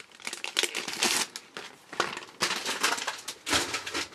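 Clear plastic packaging crinkling as a large sticker book is handled and lifted out of its cellophane wrap. The crinkling comes in irregular bursts, the loudest near the end.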